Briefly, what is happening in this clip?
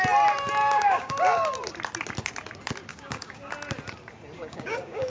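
Voices of cricket players calling out on the field in two spells.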